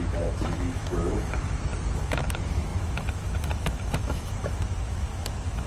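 Scattered small clicks and scuffs, like footsteps on a gritty floor, over a steady low rumble.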